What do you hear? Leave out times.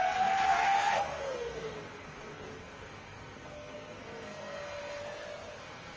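An engine passing close by.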